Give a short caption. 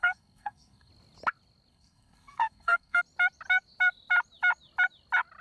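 Wild Rio Grande turkey gobblers gobbling: five bouts of rattling gobbles, some running together, with quiet gaps between them. A few sharp clicks fall in the gaps.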